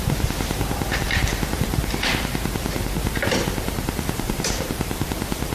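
Four faint, sharp clicks about a second apart from a screwdriver driving screws into the plastic decorative case at the base of an ultrasound monitor bracket. A steady low background hum runs underneath.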